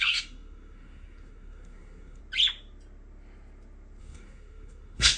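Budgerigar giving three short, sharp chirps about two and a half seconds apart, the last a louder double call.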